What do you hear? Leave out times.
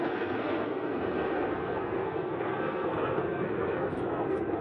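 Steady jet roar from a nine-plane formation of CT-114 Tutor jet trainers, the Snowbirds' single-turbojet aircraft, flying overhead.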